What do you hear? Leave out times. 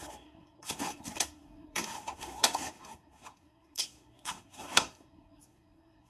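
Dish and cutlery handling: a run of irregular light clicks and taps from a bowl and fork.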